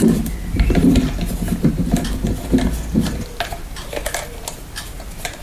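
Small screwdriver turning screws out of the plastic base of a Blue Yeti USB microphone: a sharp click at the start, then small clicks and scrapes of the metal tip in the screw heads and against the housing, thinning out after about three and a half seconds.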